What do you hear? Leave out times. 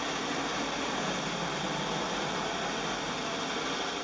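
ATLAS hydraulic excavator's diesel engine running steadily under load while it loads a dump truck, with two sharp knocks of material landing.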